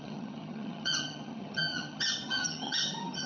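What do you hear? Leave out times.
A toddler's squeaky sandals chirping with her steps.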